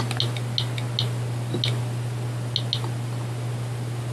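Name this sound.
Geiger counter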